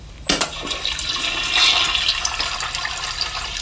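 A toilet flushing: a sharp click of the flush handle about half a second in, then a steady rush of water.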